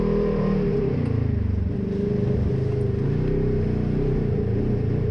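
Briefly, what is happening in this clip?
Polaris RZR side-by-side's parallel-twin engine running under way, heard from the cab. Its pitch rises and falls several times as the throttle is eased on and off.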